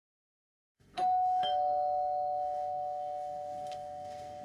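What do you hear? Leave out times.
Two-note ding-dong doorbell chime: a higher note.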